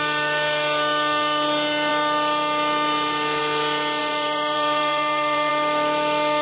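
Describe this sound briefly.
Electric router spindles of a CNC wood lathe running with a steady whine of several tones, their cutters carving spiral twists into two wooden blanks, with the even hiss of wood being cut.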